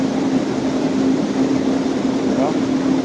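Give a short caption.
A steady mechanical hum over an even rushing noise.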